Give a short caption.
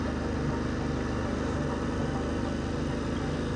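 Motorcycle engine and wind noise heard from inside a helmet with the visor closed, cruising at a steady pace: a low, even engine drone under a faint hiss.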